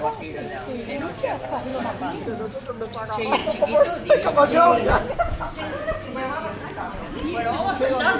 Club de la Fuerza Aerea, Montevideo, Uruguay - lisiane cumple 80
It´s Lisianes 80st birthday her guests are arriving.
28 March 2011